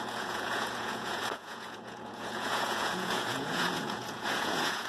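Plastic poly mailer bag rustling and crinkling as it is handled and pulled open, with a single sharp click about one and a half seconds in.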